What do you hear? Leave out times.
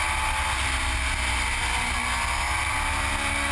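Yamaha R6 sport bike's inline-four engine running at road speed, its pitch slowly rising and falling as the throttle opens and closes, over a steady rush of wind on the microphone.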